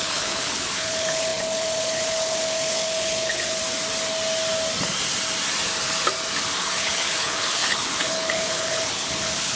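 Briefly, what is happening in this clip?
Swarf vacuum running steadily with a constant high whine and hiss, its nozzle sucking metal chips off a machine tool's bed, with a few scattered sharp ticks.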